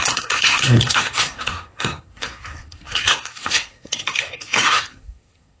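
Small hard-plastic toy shooter parts clicking and knocking as they are handled and pushed together, an irregular run of sharp clicks that stops about four and a half seconds in.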